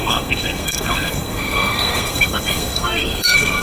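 A metal spoon clinks once against a ceramic plate about three and a half seconds in, with a short ringing after it, as curry soup is scooped from the plate. Faint voice-like sounds run underneath.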